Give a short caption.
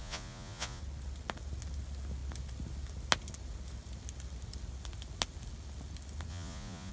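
Log campfire crackling, with sharp, irregular pops and snaps of burning wood, about fifteen of them.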